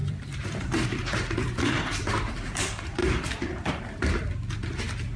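A run of sharp slaps and thuds about a second apart: karate punches and kicks (jab, reverse punch, roundhouse kick) landing on a sparring partner, with bare feet striking the foam mats.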